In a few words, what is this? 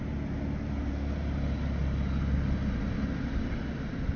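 SUV engine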